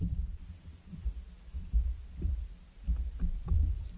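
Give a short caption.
Uneven low rumbling of wind and water buffeting the microphone on a jet ski drifting at sea.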